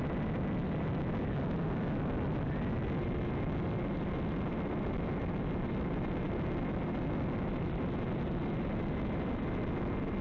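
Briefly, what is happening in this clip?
Loud, steady motor-and-propeller drone from a small electric FPV model aircraft's onboard audio, heard through a noisy, distorted analog video link.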